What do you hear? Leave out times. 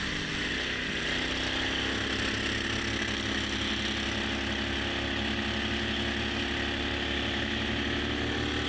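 Boat's outboard engine running at speed, its pitch dipping and rising again several times as the throttle is eased off and opened.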